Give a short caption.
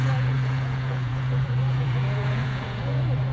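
A steady low engine drone, with the voices of people around it.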